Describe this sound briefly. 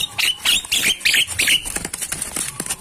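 Javan myna (jalak kebo) calling from its cage.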